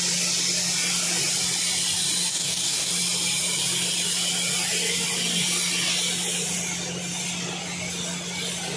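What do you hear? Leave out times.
CNC plasma cutter torch cutting thin steel sheet.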